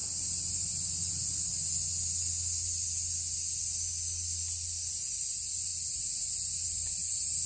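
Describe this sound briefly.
Cicadas singing in the trees.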